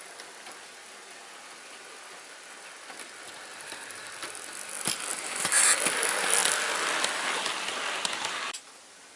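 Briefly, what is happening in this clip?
OO gauge model Class 143 Pacer running on track: its motor whirring and its wheels clicking over the rail joints.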